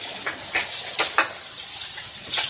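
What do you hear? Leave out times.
Irregular wet clicks and small splashes of a cow feeding at a water-filled trough.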